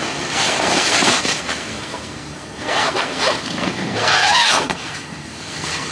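Tent door zipper being pulled open on an MSR Elixir tent, with nylon fabric rustling. It comes in three spells, the last and loudest about four seconds in.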